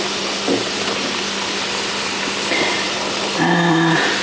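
Battered haddock deep-frying in a pot of hot oil: a steady sizzling hiss. About three and a half seconds in, a brief pitched sound lasts about half a second.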